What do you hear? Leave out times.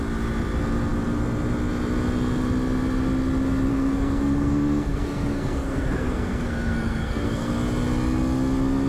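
KTM RC390's single-cylinder engine running under way, its pitch climbing slowly and dropping back several times with the throttle. A steady low rush of wind and road noise runs underneath.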